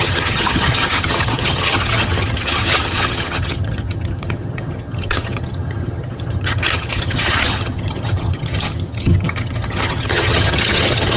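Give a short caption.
Clear plastic packaging bag crinkling and rustling as it is handled and opened.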